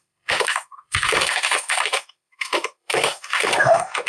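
Typing on a computer keyboard: rapid keystroke clicks in four short bursts with brief pauses between them.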